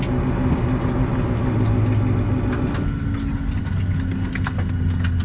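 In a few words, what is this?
airliner cabin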